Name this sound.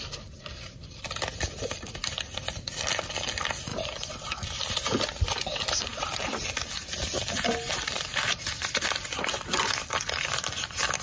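packaging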